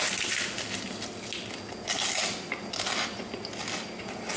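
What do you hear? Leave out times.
Crunching bites and chewing of a crisp beer-battered, deep-fried seafood-mushroom 'fish' fillet.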